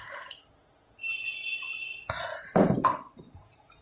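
Curry gravy pouring from a glass bowl onto rice on a metal plate, with wet drips and splats, then a louder thump and wet handling sounds a little over two seconds in.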